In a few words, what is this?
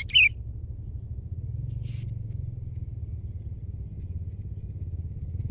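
bulbul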